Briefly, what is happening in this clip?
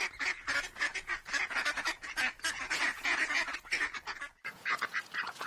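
A flock of domestic ducks quacking without pause, many rapid short calls overlapping.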